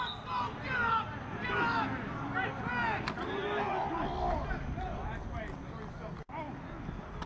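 Football players and coaches shouting, whooping and talking over one another on a practice field, loudest in the first half, with one sharp knock about three seconds in. The sound drops out for an instant twice where the footage is cut.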